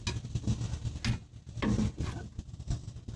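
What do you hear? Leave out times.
Irregular metallic clicks, knocks and scrapes as a compressed coil spring, held in a ratchet strap, is worked by hand into its seat on a Jeep's rear axle.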